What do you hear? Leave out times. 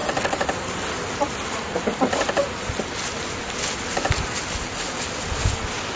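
Chickens clucking faintly while foraging.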